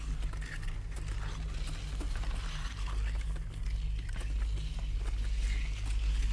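Inflatable boat's outboard motor running at a steady speed, a low pulsing drone, under a hiss of wind and water spray with scattered ticks.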